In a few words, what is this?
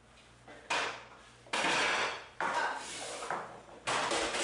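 kitchen utensils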